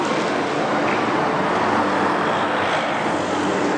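Road traffic: a steady wash of car noise with a low engine hum underneath.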